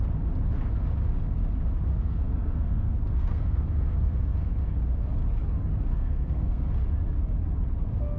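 Steady low rumble in the cabin of an Airbus A350-1000 rolling along the ground after landing, its engines at low power. A brief steady tone sounds near the end.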